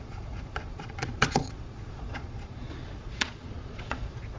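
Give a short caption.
Screws being taken off the transistors of a hoverboard logic board with a screwdriver: scattered, irregular sharp clicks and ticks of the metal tool against screw heads and board.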